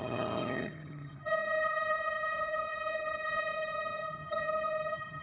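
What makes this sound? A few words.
train horn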